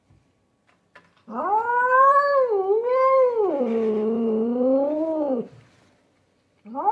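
A cat yowling at a rival cat on the other side of the window glass: one long wavering yowl of about four seconds that rises and dips in pitch, then a second yowl starting near the end.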